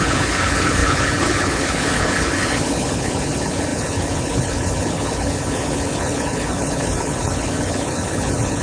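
Truck engine idling, heard as a steady low hum under an even hiss, with a higher whine over the first three seconds that then stops.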